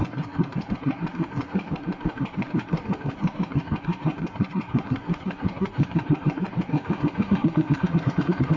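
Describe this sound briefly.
Engine of a small outrigger boat running steadily.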